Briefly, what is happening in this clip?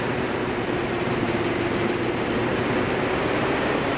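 Electric motor and propeller of a HobbyZone Firebird Stratos RC plane, heard from its onboard keychain camera.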